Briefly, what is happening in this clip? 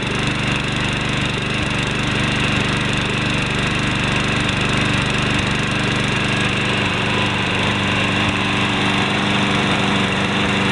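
Briggs & Stratton 675 series 190cc single-cylinder engine on a Troy-Bilt push mower running steadily just after starting on its automatic choke. Its clogged air filter has just been cleaned.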